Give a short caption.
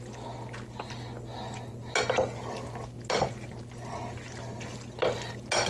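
A metal fork and a wooden spoon tossing sauced pasta in a ceramic casserole dish: about six sharp clinks and knocks as the utensils hit the dish, with quieter stirring between them.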